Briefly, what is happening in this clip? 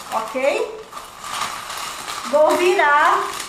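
A voice talking in short phrases with pauses between them.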